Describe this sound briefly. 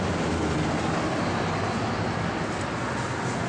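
Road traffic passing.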